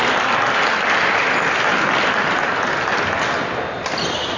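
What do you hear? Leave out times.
Badminton hall noise.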